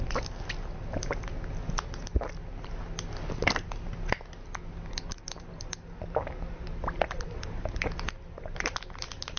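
Close-mic sucking and slurping of liquid from a soft plastic drink tube. The thin plastic crinkles and crackles as it is squeezed flat, with irregular wet mouth clicks throughout.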